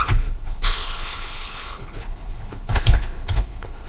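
Typing on a computer keyboard: a few short keystroke clicks at the start and another quick run of keystrokes about three seconds in, with a soft hiss between them.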